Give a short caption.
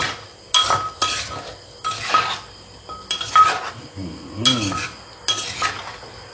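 Spoon clinking against a bowl as ingredients are scooped into a clay mortar.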